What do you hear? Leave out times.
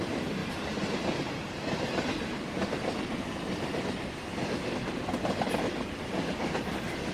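Empty grain hopper wagons rolling past at speed.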